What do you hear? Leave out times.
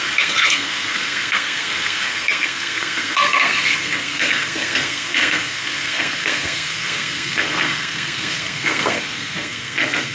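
Onion-tomato masala sizzling in a nonstick kadhai while a spatula stirs in bitter gourd seeds and peel, with irregular scrapes and taps of the spatula against the pan over a steady frying hiss.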